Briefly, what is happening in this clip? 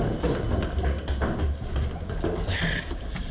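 Movement noise on a body-worn camera: a steady low rumble with a rapid patter of clicks and clatter from footsteps and carried gear as the player moves through the building.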